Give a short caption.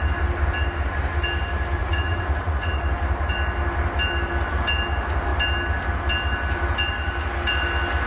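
A slow-moving Metro-North push-pull train with a low diesel rumble underneath.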